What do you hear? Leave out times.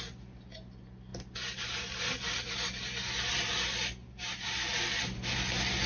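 Hand-cranked apple parer-corer-slicer at work: the blade peels the skin and the spiral slicer cuts through the apple as it is cranked along the threaded shaft, making a steady scraping noise.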